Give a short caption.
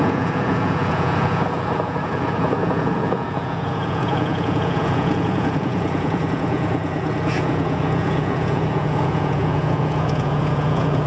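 Aircraft engines running steadily, heard from inside the passenger cabin as the plane rolls along the runway, a loud, even hum.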